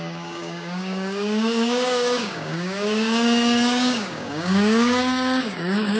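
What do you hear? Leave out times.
Gas leaf blower's small engine run at high throttle, the throttle let off and opened again over and over so the pitch keeps dipping and climbing back.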